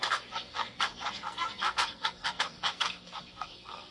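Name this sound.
jackal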